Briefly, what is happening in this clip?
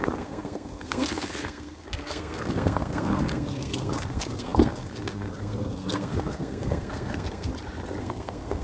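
Mountain bike riding along a dirt single-track trail: tyres rolling over dirt and roots with wind rumble on the phone microphone, broken by frequent knocks and rattles from bumps.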